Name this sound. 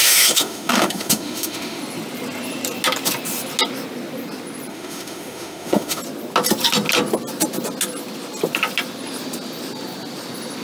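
cordless drill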